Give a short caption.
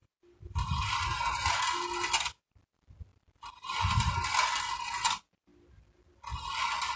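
Small metal balls rolling and scraping along a bent-wire track of a homemade battery-driven marble machine, with its wire spiral lift turning.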